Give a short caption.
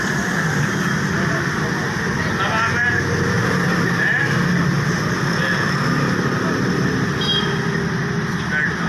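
Steady outdoor urban background noise with indistinct voices, broken now and then by short sharp knocks.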